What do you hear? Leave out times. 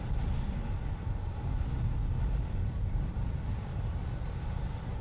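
Medical helicopter running on the ground with its main rotor turning: a steady, loud low rumble of turbine and rotor.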